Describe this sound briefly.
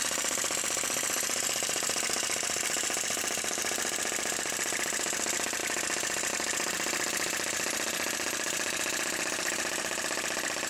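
Handmade 15 cc vacuum (flame-licker) engine running, a fast, steady mechanical clatter.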